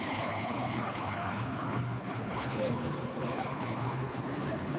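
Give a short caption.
A car's engine revving up and down as the car is driven hard around a tight track, with voices in the background.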